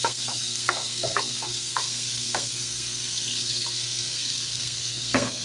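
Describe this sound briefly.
A wooden spoon knocks against a nonstick frying pan.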